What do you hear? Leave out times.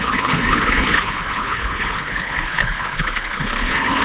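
Dirt bike engine revving up and falling back in repeated bursts under riding load, over a steady rush of wind on the bike-mounted microphone, with a few sharp knocks.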